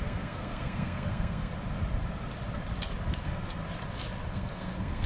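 Steady low background rumble, with a few short crinkles of a plastic sterile pouch being handled about halfway through.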